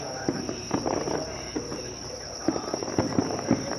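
A night insect chorus trills steadily, high and unbroken. Over it come frequent, irregular sharp crackling pops from an aerial fireworks display.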